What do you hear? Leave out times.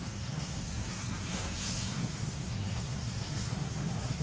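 A steady low rumble like an engine running.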